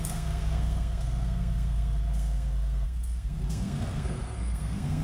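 Mercedes-AMG G63's 4.0-litre twin-turbo V8 running at a steady idle, then revved a couple of times near the end, its pitch rising and falling.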